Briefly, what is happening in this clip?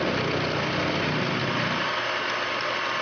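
Benchtop mill-drill motor starting up and an end mill cutting into a metal rod held in a vise. After a pause with a few sharp clicks.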